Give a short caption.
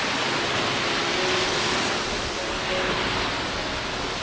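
Small waves breaking and washing up a sandy beach.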